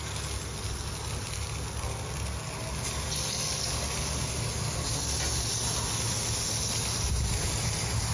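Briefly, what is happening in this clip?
Food sizzling on a barbecue grill: a steady hiss over a low rumble.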